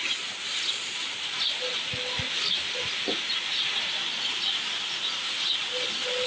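Steady hiss of a light rain shower, with birds chirping again and again and a few short lower calls, the longest near the end.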